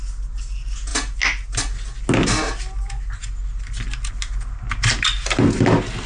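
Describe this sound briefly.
Clicks, knocks and rubbing from hands handling the opened plastic housing and internal parts of a cordless jigsaw.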